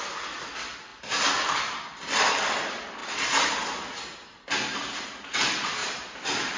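A steel trowel scraping, about one stroke a second, seven times. Each stroke starts sharply and fades, typical of spreading tile adhesive for porcelain floor tiles.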